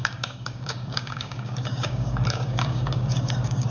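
Plastic Oreo biscuit wrapper crinkling and crackling as it is worked loose and pulled out of a ceramic mug around a frozen ice-cream bar: many quick, irregular crackles over a steady low hum.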